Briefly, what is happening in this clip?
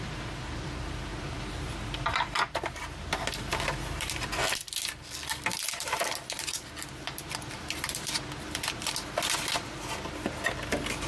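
Clear plastic packaging and cellophane wrap being handled: irregular crinkling and sharp plastic clicks.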